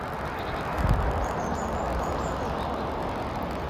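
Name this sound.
ambient noise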